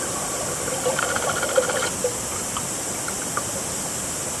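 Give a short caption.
Muffled steady hiss of a camera recording underwater in a river, with scattered small clicks and knocks and faint tones that come and go.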